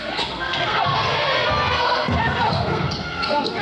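Live basketball play on a hardwood gym floor: many short sneaker squeaks and the thuds of a ball being dribbled, with voices in the gym.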